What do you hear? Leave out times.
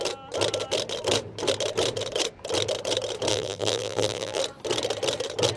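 Gomeran chácaras (large wooden castanets) clattering in fast continuous rolls, together with traditional tambor drums, breaking off briefly several times.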